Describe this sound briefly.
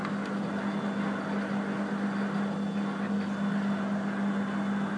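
Large German-built heavy lathe running under power.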